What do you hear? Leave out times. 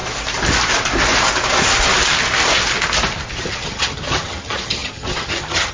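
Five-week-old puppies whimpering and squeaking in short high calls, over rustling and crackling of the newspaper-and-plastic-tarp floor.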